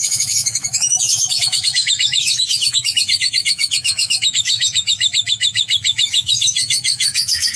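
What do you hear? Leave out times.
Lovebird singing its long 'ngekek' chatter.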